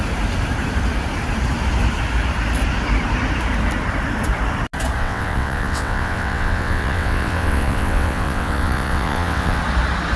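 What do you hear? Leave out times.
Steady hum of road traffic, cars passing on a nearby road, with a low rumble underneath.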